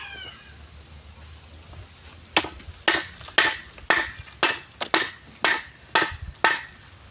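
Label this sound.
knocking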